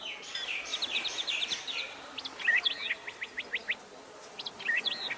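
Small birds chirping in quick runs of short, high notes, with a louder burst of calls about halfway through and again near the end.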